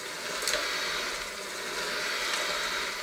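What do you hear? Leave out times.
Electric hand mixer running, its beaters working a thick mixture in a stainless steel bowl.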